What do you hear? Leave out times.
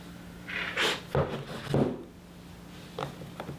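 Handling noises from a cardboard iPhone box on a tabletop.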